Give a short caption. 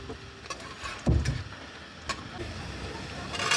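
Vegetable frying in a metal kadai on a gas stove. A faint sizzle of chopped chillies and spices in oil comes first, with knocks and clinks of a steel plate and spatula against the pan.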